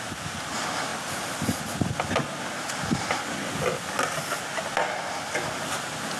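Footsteps, shuffling and small wooden knocks of people moving about in a quiet church sanctuary, over a steady room hiss, with one sharp click about five seconds in.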